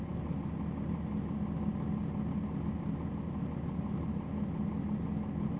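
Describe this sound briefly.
Heard from inside a 2011 NABI 40-SFW transit bus: its Cummins ISL9 inline-six diesel engine runs with a steady, unchanging hum.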